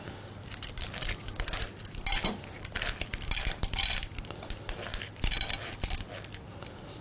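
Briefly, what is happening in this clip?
A metal ladle scrapes and clinks against a steel strainer bowl as cooked seafood is spooned out, with clam and mussel shells clattering onto a serving pan.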